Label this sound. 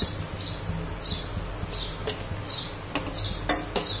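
dough on plate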